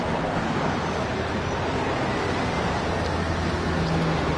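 Street traffic noise with a car engine running nearby: a steady low hum under an even hiss.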